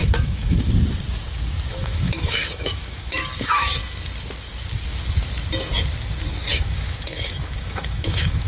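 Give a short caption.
Eggs and spiced potatoes frying in a pan while being stirred: a steady sizzle with scattered scrapes and clicks of the stirring utensil against the pan.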